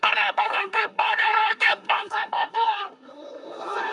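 A man shouting rapidly through a handheld megaphone, his voice loud, high-pitched and harsh. About three seconds in the shouting breaks off and several quieter voices overlap.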